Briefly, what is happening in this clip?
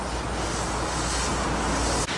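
Steady outdoor street noise from road traffic, a loud, even rush.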